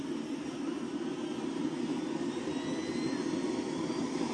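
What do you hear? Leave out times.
Model turbine engine of a radio-controlled Mi-24 Hind helicopter running.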